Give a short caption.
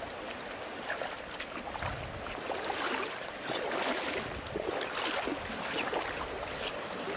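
Flowing river water rushing steadily.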